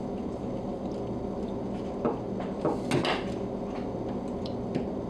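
A few sharp clicks and knocks of a small hex screwdriver being set down on a wooden tabletop, the loudest about three seconds in, over a faint steady background hum.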